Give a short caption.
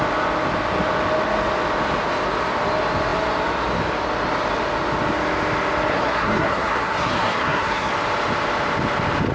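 Heavy diesel construction machinery, a crawler crane working a diaphragm wall grab with a wheel loader close by, running with a steady engine drone.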